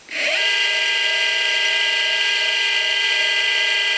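Golden Motor BLT-650 electric motor spinning up from rest with no load on 15S (57 V) lipo packs: a whine that rises quickly in pitch about a quarter second in, then holds as a steady, loud, many-toned whine at its no-load speed of about 1,510 RPM.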